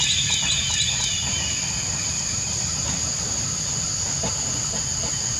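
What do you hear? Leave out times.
Outdoor forest ambience: a steady high-pitched insect drone.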